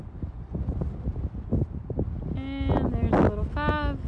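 Wind buffeting the microphone in a rough, steady rumble. Two short voice sounds come near the end, with a breathy burst between them.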